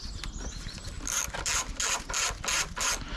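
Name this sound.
ratchet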